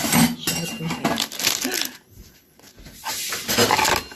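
Table knife sawing through a bagel-wrapped hot dog on a plate, the blade scraping and clicking against the plate in two spells, the second loudest just before the end.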